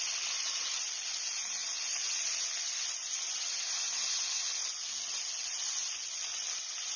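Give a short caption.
Two whole chickens sizzling as they brown in fat in an enamelled cast-iron pot, a steady frying hiss.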